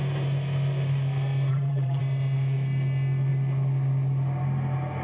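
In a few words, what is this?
electric guitar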